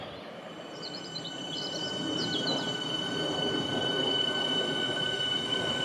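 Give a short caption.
Southeastern electric multiple unit passing on curved track, its wheels squealing in several high, drawn-out tones.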